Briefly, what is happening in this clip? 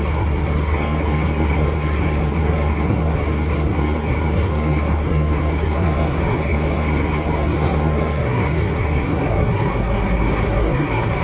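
Inside a moving electric commuter train: steady rumble of wheels on the rails.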